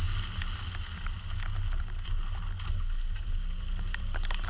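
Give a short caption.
Car driving on a rain-soaked road, heard from a camera mounted on the outside of the body beside a wheel: the tyres hiss through water and spray over a heavy, steady wind rumble on the microphone.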